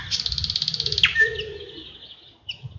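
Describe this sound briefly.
Several songbirds singing, with phrases of rapid trills and whistles overlapping one another.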